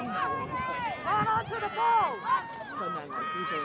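Several high-pitched voices shouting and calling over one another, with long held and falling cries but no clear words.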